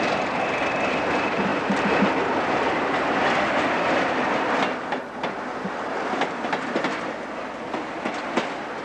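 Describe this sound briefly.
Train running through a station.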